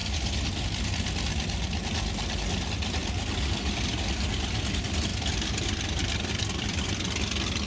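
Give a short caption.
Offshore racing powerboat engines idling with a steady low rumble.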